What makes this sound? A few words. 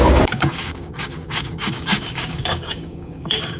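ambient noise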